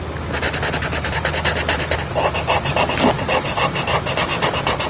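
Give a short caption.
Sharpie marker scratching faintly across sketchbook paper in rapid, even back-and-forth strokes as a section of a drawing is colored in solid black.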